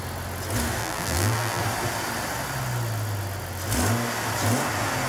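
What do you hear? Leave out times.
1997 Jeep Wrangler TJ engine idling on its newly installed exhaust system, running well. It is blipped up in revs a few times.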